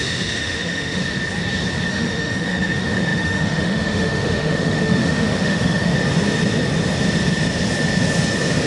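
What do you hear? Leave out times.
Grumman F-14 Tomcat's jet engines running at taxi power close by: a steady high whine over a constant jet roar.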